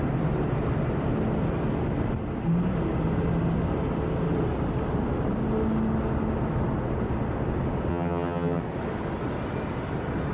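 Steady, loud low rumble with a faint hum, the running noise aboard a moving cruise ship, with a brief bump about two and a half seconds in.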